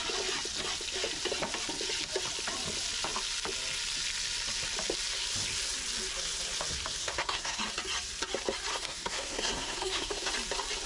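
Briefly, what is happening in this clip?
Food frying in a pot with a steady sizzle, and a spoon knocking and scraping against the pot as it is stirred.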